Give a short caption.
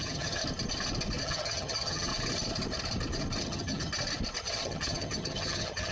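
Excavator-mounted hydraulic vibratory pile driver running steadily, vibrating a concrete pile down into the ground, with the excavator's engine under load beneath it. The rattling mechanical noise is loud and continuous.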